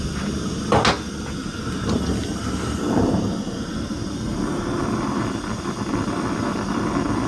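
Oxy-fuel gas torch flame hissing steadily as it heats a pinion gear's set screw in a vise to burn off the thread locker. A single sharp knock about a second in.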